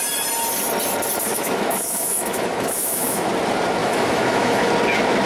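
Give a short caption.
Pair of EMD GP16 diesel locomotives running past close by with a freight train, engines running and wheels rumbling over the rails.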